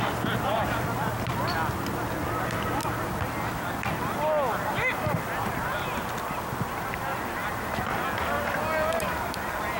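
Scattered short distant calls across an open field, with a few sharp knocks of a soccer ball being kicked.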